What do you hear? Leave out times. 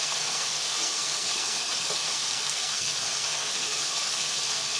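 Hot oil sizzling steadily in a wok as food fries.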